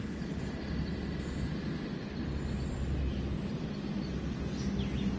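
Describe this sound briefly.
Steady low outdoor rumble with a light hiss over it, and a few faint, brief high bird chirps.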